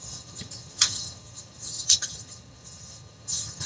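A sheet of sticky-note paper being folded and creased by hand: faint paper rustling with two sharp clicks about a second apart.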